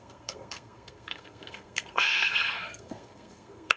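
A person drinking from a plastic cup: small wet mouth clicks and gulps, then a loud hissing rush lasting under a second about two seconds in, and one sharp click near the end.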